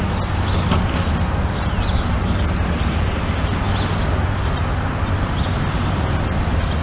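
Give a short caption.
Outdoor ambience: a steady low rumble of wind on the microphone, with many short chirping animal calls scattered throughout.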